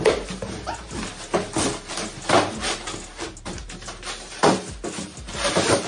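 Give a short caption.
A cardboard moving box being unfolded and folded into shape: several sharp slaps and knocks of cardboard, with scraping and rustling of the flaps in between.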